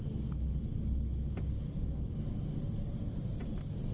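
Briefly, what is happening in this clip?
MTR K-Train electric multiple unit pulling away from a station: a steady low rumble from the running gear, with a faint motor whine that rises slowly in pitch as the train speeds up.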